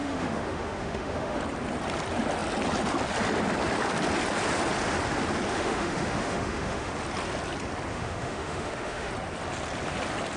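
Waves washing on the shore and wind buffeting the microphone, swelling louder about three seconds in, over the faint low drone of a V-22 Osprey tiltrotor flying away.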